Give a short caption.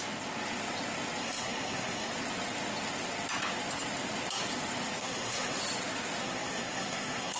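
Filling sizzling steadily in a pan while it is stirred, with a few sharp clicks of the spoon against the pan.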